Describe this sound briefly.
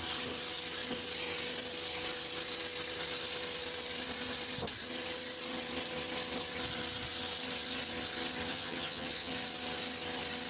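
Pressure washer running steadily, its motor and pump giving a steady hum under the hiss of the water jet spraying a shag carpet.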